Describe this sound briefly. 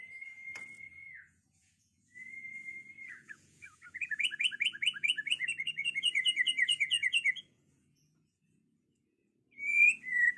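White-rumped shama singing in separate phrases.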